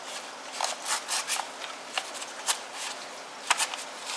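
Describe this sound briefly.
A plastic toy truck being wiped with a cloth and handled.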